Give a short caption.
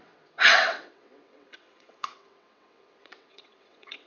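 A person chewing a light, airy cookie.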